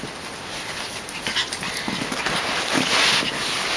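A Prague ratter puppy play-fighting with a person's hands on carpet: scuffling and small puppy noises, with a louder rushing noise a little after two and a half seconds in.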